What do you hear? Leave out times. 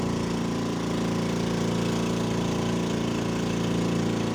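A small fishing boat's engine running steadily at constant speed.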